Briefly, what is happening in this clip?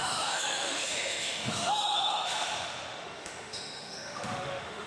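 Basketball game sounds in an echoing gym: a basketball bouncing on the court, sneakers squeaking, and players' voices calling out.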